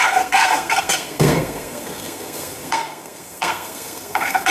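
Cooking utensils clattering and knocking against pots and pans, with one heavier clunk about one and a half seconds in, over a faint steady sizzle of food cooking; a few single knocks follow.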